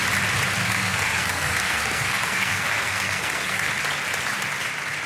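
Studio audience applauding steadily, easing off slightly near the end.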